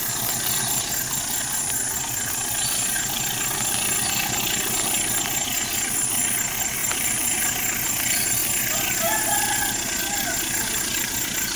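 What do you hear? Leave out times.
Diesel-electric locomotive (CC 204) running at a distance as it approaches with a pulp train: a low, steady rumble that grows slightly louder.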